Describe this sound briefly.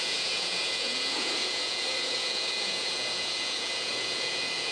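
Loud, steady hiss of rushing compressed air from the pneumatic debris-impact cannon rig.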